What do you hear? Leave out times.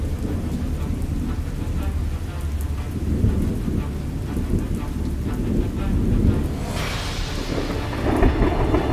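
Thunderstorm: deep rolling thunder over steady rain.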